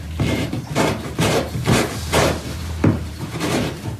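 Hand twisting and working a stuck cork in the neck of a wine bottle: a run of short rubbing, scraping strokes, about two a second.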